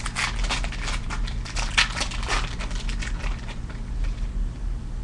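Foil wrapper of a 2008-09 Upper Deck Ice hockey card pack crinkling and tearing as it is ripped open, a dense run of crackles that eases off after about three and a half seconds.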